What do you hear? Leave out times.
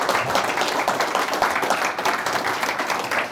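Audience applauding.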